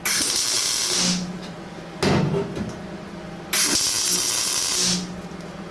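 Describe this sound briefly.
MIG welder laying tack welds on a sheet-metal quarter-panel patch.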